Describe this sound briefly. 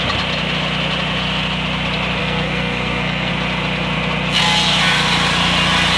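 Lucas Mill swing-blade sawmill running steadily under load, its engine driving the circular blade through a log. The sound shifts abruptly a few times.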